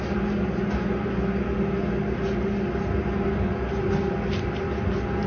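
Steady room hum with a low rumble, and a few faint soft ticks of a paintbrush dabbing acrylic paint onto canvas.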